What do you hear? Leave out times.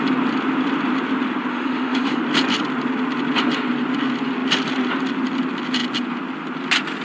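Steady road and engine noise heard inside a moving car's cabin.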